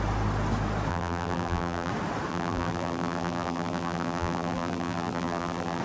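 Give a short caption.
Mountain stream cascading over rocks: a steady rushing of water.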